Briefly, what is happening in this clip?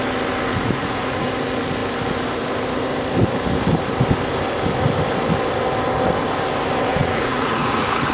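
Electric RC helicopter (Ikarus Eco 8 in a JetRanger scale body) hovering, a steady motor and rotor whine whose pitch wavers a little as it holds position.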